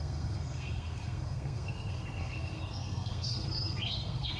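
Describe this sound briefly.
Birds chirping.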